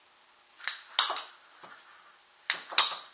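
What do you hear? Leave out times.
Hand-held PVC pipe cutter being squeezed shut on half-inch PVC water pipe.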